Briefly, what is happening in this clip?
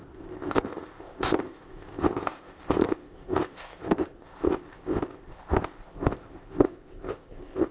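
Close-up chewing of a mouthful of frozen ice shavings: a quick, steady run of crunches, with the odd spoon scrape.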